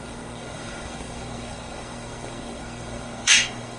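A single sharp click about three and a half seconds in as the Drake L-4B linear amplifier's front-panel switch is flipped to the high-voltage position, over a faint steady low hum.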